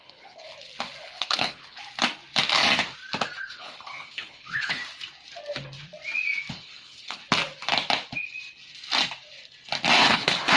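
Plastic bubble wrap crinkling and rustling in irregular bursts as it is pulled and torn open by hand, with the loudest, longest burst about ten seconds in.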